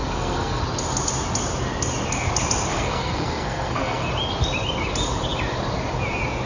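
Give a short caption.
Forest ambience: several songbirds singing and calling, short high chirping phrases overlapping throughout, over a steady low background noise.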